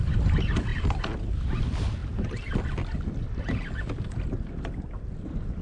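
Wind buffeting the microphone in a steady low rumble, with choppy water splashing and lapping against a Hobie Outback kayak's hull in short, irregular splashes.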